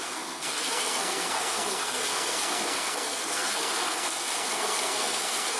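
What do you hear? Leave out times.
Steady rushing of running water, with faint voices murmuring in the distance.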